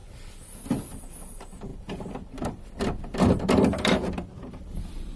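A run of plastic clicks and knocks, loudest about three and a half seconds in, as the casing and lower filter compartment of a SANG PD12-DAR dehumidifier are handled.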